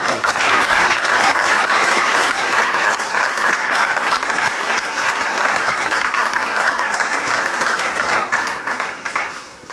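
Audience applauding: many hands clapping, starting suddenly and dying away near the end.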